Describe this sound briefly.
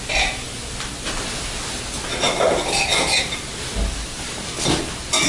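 Knife and fork scraping and clinking on a plate as food is cut, a few separate scrapes and clicks.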